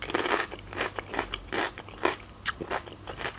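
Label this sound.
chewing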